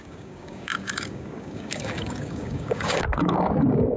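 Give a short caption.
Water gurgling and splashing in three long bursts.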